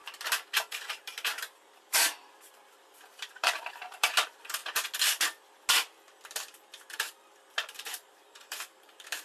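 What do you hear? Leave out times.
Plastic casing and parts of a Trane wall-mounted air-conditioner indoor unit being handled and pulled apart by hand: irregular clicks, knocks and rattles throughout.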